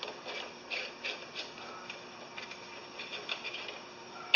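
Small carburetor parts being fitted by hand onto a Honda lawn mower engine: scattered light clicks and scrapes of parts and gaskets being pushed into place, with one sharper click near the end.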